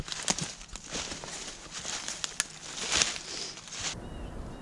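Footsteps crunching and rustling through dry fallen leaves and brush, with sharp snaps of twigs and leaves; the crunching cuts off abruptly about three and a half seconds in. After that comes a quiet outdoor background with two faint short chirps.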